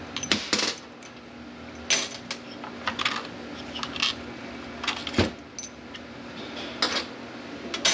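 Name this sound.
power tool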